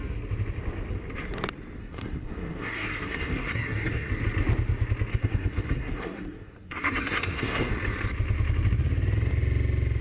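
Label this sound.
motorcycle engine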